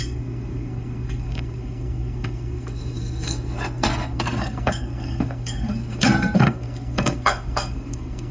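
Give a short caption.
Metal tongs clicking and clinking against a foil-lined pan as sausages are handled, in scattered clusters over a steady low hum.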